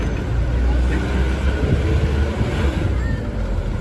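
Steady low engine rumble of a vehicle being ridden in, with wind noise on the microphone.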